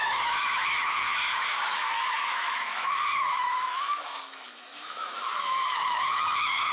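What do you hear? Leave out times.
A car doing donuts, its tyres squealing in one long continuous squeal while the engine revs up and down underneath.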